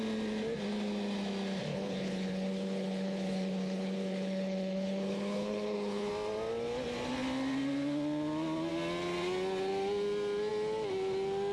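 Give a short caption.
Kawasaki Ninja ZX-10R superbike's inline-four engine at race pace, heard from the rider's helmet over steady wind rush.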